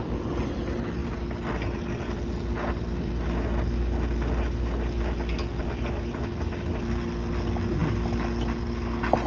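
Brazing torch burning steadily on a copper refrigerant line, a continuous rumbling noise with a steady low hum behind it. A second hum tone joins about two-thirds of the way through, and two short sharp clicks come near the end.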